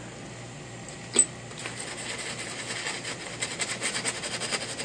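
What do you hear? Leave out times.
Paper tissue rubbed and scrubbed over a printed circuit board in scratchy stretches with short breaks, cleaning the board after soldering.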